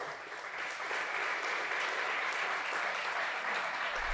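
An audience applauding; the clapping starts suddenly and holds steady.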